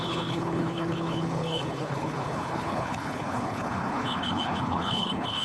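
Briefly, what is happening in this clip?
A stream of motorcycles passing on a dual carriageway, their engines and tyres blending into continuous traffic noise.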